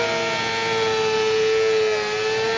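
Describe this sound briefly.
Motorcycle engine held at high revs during a burnout, spinning the rear tyre in place.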